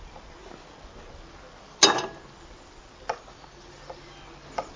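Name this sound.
metal bowl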